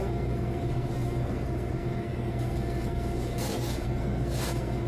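Steady low machine hum with a constant tone, and a cloth rag wiped over stainless steel, with two short swishes about three and a half and four and a half seconds in.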